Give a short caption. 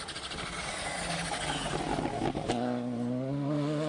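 Rally cars at full speed on a special stage. A car comes up the lane and brakes, with a burst of sharp pops and crackles on the overrun.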